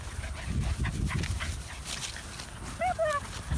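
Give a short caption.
Puppies scampering and tussling on dry grass, with rustling and soft footfalls throughout.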